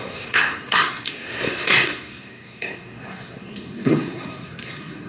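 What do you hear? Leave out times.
Metal spoon and fork clinking against a ceramic soup bowl and plate, in a few sharp separate clinks.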